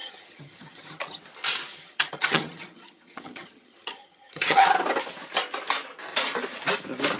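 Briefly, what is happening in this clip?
A microwave's glass turntable plate and roller ring clinking and knocking as they are handled, with irregular rustling and bumping of the cardboard box and packaging.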